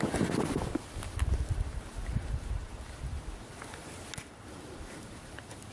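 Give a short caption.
A person whispering.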